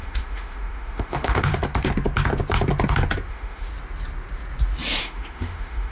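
Typing on a computer keyboard: a quick flurry of key clicks lasting about two seconds, then a brief hiss about five seconds in.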